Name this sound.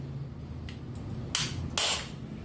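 hammer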